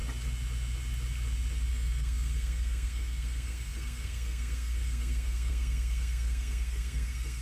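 Bishop Wand rotary tattoo pen running steadily as it tattoos skin: a constant low hum with a faint high whine over it.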